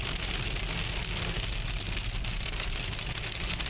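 Rain and small hard hailstones hitting a car's windscreen and roof, heard inside the moving car's cabin: a dense, steady hiss of many small sharp hits over the low, constant rumble of the car's engine and tyres on the wet road.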